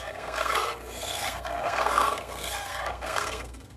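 A metal spoon stirring a thick crawfish étouffée in a metal pot, rubbing against the pot in repeated strokes, a little more than one a second, that stop shortly before the end.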